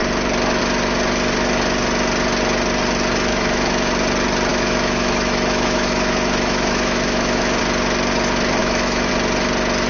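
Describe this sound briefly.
Steady, unchanging motor whir and hum of a film projector running, with even hiss; no sound from the streetcars themselves.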